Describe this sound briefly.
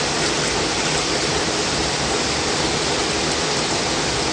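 Steady rain falling, an even hiss that holds level throughout.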